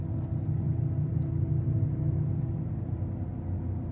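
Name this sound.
combine harvester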